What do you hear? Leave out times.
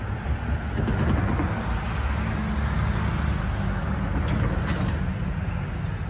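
Outdoor ambience: a steady low rumble with five short rushing bursts.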